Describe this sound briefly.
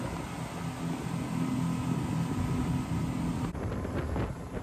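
Speedboat engine running at a steady low drone.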